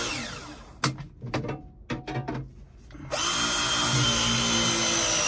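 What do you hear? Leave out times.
Battery-powered copper press tool making two press cycles on a coupling in a half-inch copper water line, one for each end.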